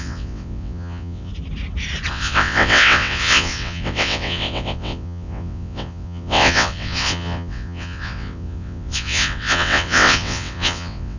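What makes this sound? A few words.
book pages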